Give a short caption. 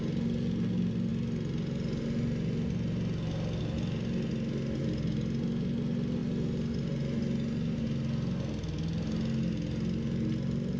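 Petrol engine of a walk-behind rotary lawn mower running steadily as it cuts slightly overgrown grass.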